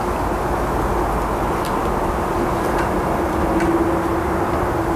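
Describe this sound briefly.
A 1x30 belt grinder, driven by a sewing-machine servo motor, running steadily: a low hum with a faint steady whine, and a few light clicks as the machine is handled.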